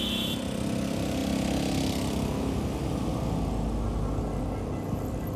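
Street traffic: a motor vehicle's engine running past with a steady low rumble that swells about one and a half seconds in. A high steady whine stops under half a second in.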